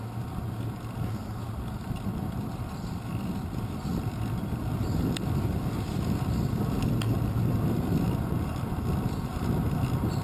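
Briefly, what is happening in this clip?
Wind buffeting a handlebar-mounted GoPro Hero 2 on a moving bicycle, with the low rumble and rattle of the bike rolling over the street, and a few sharp knocks.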